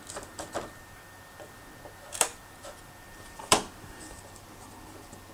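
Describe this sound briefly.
Small clippers snipping through the wooden tabs that hold a part in a plywood model-kit sheet.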